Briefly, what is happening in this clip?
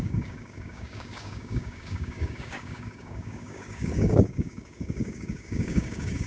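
Indistinct, muffled voices over an uneven low rumble, with a few brief knocks.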